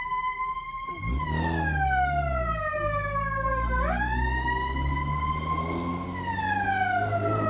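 Fire-response vehicle's siren wailing: the pitch sweeps up quickly, holds, then slides slowly down over a few seconds, twice. A vehicle engine runs underneath from about a second in.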